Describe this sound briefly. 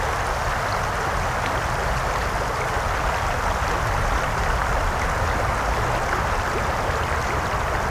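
Shallow river water running steadily over stones close to the microphone, an even rushing with no change in level.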